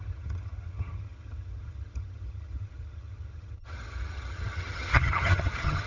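Water lapping against kayaks at the river's edge with a few light knocks, then after an abrupt cut about three and a half seconds in, whitewater rapids rushing and splashing close by, much louder, as a kayak runs through them.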